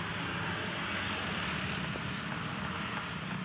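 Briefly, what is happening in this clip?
Steady, loud running of motor vehicle engines and traffic, with a low hum that drifts slightly in pitch, and a few light clicks.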